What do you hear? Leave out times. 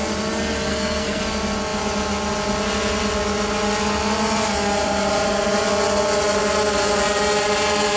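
DJI Phantom 2 quadcopter hovering, its four motors and propellers making a steady multi-tone whine.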